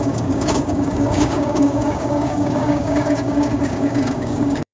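Small boat engine running steadily, a constant low drone with light rattling clicks, cutting off suddenly near the end.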